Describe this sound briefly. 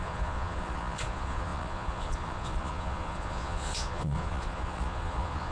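Small objects handled on a table.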